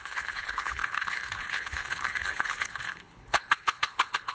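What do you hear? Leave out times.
Candy-coated chocolates rattling and clicking against hard plastic cups as they are poured and shaken.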